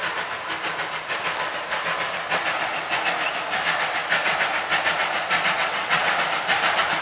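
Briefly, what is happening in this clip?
Steam locomotive working out of a tunnel toward the listener, its exhaust beating in a steady chuff over a hiss of steam, growing louder as it approaches.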